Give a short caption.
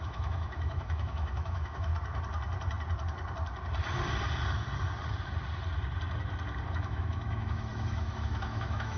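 Mirage volcano show erupting.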